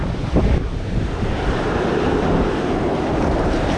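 Surf washing up the beach, with wind buffeting the microphone and a steady rushing noise.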